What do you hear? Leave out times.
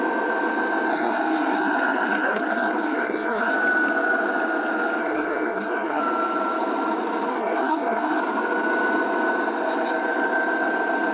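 Model train running on a model railroad: a steady small-motor whir and wheel noise on the rails.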